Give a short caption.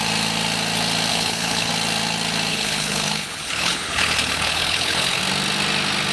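Diesel engine and hydraulics of a 2004 Watson 2500 crawler-mounted foundation drill rig running steadily.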